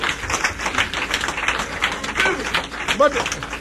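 Audience applauding, a dense patter of hand claps with a few scattered voices among it. A man's voice starts speaking near the end.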